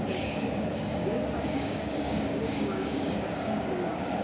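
Athens Metro Line 3 train running, heard from inside the passenger car: a steady rumble and rush of wheels on rail and the running gear.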